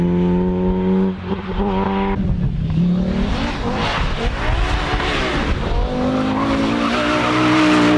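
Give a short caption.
Rally cars at full attack, one after another: engines revving hard, their pitch climbing and falling through gear changes.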